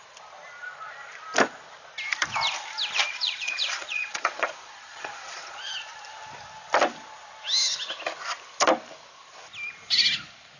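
Wet slaps and sharp knocks from marinated rabbit carcasses being handled on a metal tray, three of them standing out, the loudest near the middle. Birds call around them with runs of quick falling chirps, over a faint steady high whine.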